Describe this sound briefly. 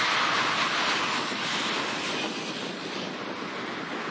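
Jet noise from a landing Boeing 747's four engines: a loud, even rush as the airliner passes low and flies away.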